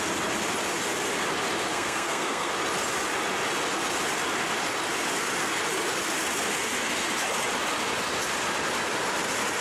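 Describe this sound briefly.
Freight cars of a Norfolk Southern train rolling past at close range, the wheels clacking over the rail joints and squealing.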